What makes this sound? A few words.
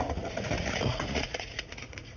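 plastic bag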